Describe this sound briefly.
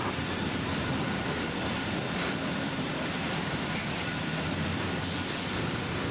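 Sawmill machinery running in full operation: a loud, continuous mechanical din of conveyors and metal equipment rattling and clanking.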